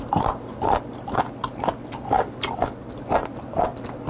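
Close-miked chewing of a mouthful of raw horned turban sea snail, a short wet click about twice a second.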